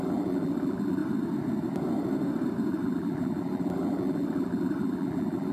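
Steady, muffled radio hiss of an air traffic control channel in a gap between transmissions.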